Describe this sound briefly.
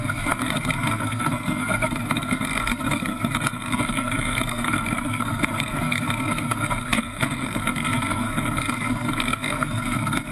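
Wooden iceboat sailing at speed over lake ice: a loud, steady rumble and hiss of its runners scraping the ice, carried through the hull, with wind rushing past.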